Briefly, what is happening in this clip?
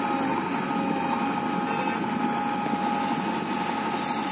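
JCB 3DX backhoe loader's diesel engine running steadily under load, with steady whining tones over it, as its loader arm and stabilizers lever the machine onto a truck bed.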